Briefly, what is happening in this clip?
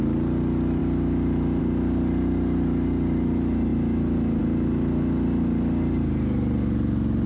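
Can-Am Outlander XMR 1000's V-twin engine, fitted with an aftermarket Big Gun exhaust, running steadily as the ATV is ridden through mud.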